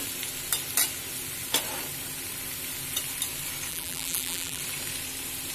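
Bitter gourd, onion and potato slices sizzling steadily in oil in a pan on low flame, with a few sharp clicks of a metal spatula against the pan in the first two seconds.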